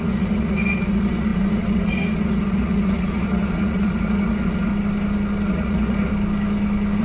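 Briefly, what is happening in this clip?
Scania K230UB bus's five-cylinder diesel engine, heard inside the passenger cabin, idling steadily at a stop.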